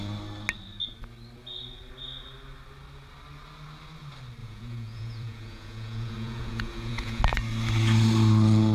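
Peugeot 208 rally car's engine running as it drives slowly up and passes close by, rising a little in pitch partway through and getting louder to a peak as it goes past, then fading near the end. A short, sharp double bang comes just before it passes.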